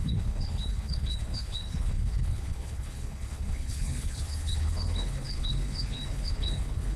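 Wind on the microphone, with a small bird singing a high two-note phrase repeated about twice a second, in two runs with a pause between.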